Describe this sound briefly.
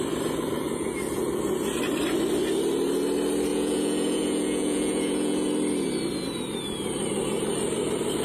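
Radio-controlled toy wheel loader's motors running with a steady whir that climbs in pitch, holds and drops back as it works.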